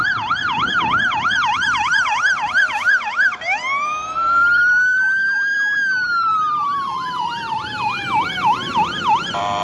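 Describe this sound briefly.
Sirens of two Queensland Fire and Rescue fire trucks on an emergency run, several overlapping slow wails rising and falling.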